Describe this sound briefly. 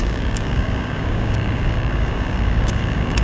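Steady low outdoor rumble, with gusts of wind buffeting the microphone several times.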